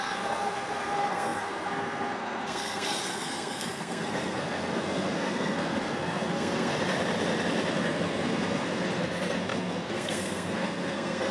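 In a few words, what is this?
freight train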